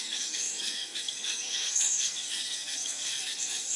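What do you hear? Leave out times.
Small songbirds chirping over and over: many short, high, arching chirps, one after another, over a steady high hiss.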